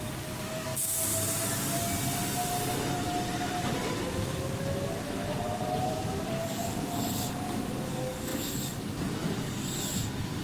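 Electric commuter trains at a station platform: a sudden loud hiss about half a second in that fades away, and a whine that slowly rises in pitch over several seconds, over a steady rumble. Several short hisses follow later.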